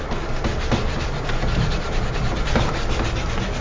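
A whiteboard duster rubbing over a whiteboard, wiping off marker writing in quick repeated strokes.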